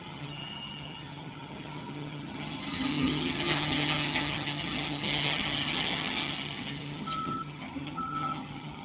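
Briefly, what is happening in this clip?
Diesel wheel loader working among ballast stone, its engine revving up and down as it moves.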